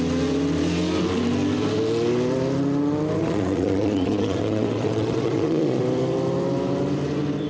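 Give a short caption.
Dallara GP3 race cars' V6 engines being revved.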